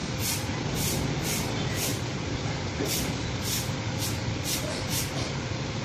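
A broom swishing over a paved patio in short strokes about twice a second, pausing briefly midway, over a steady outdoor background rumble.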